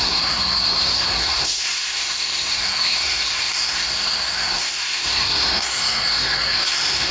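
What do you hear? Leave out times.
Plasma cutting torch hissing steadily as it cuts slots in 4-inch square steel tube.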